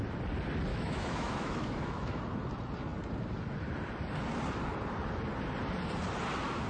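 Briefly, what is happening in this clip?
Volvo demolition excavator working a wrecked building: its diesel engine running under a steady low rumble.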